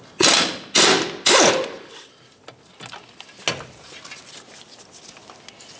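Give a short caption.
Ratchet clicking as brake caliper mounting bolts are loosened, in two bursts.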